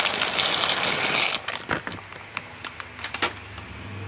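Dry macaroni poured into a pot of boiling water: a dense, rushing patter for about a second and a half, then quieter, with a few sharp clicks.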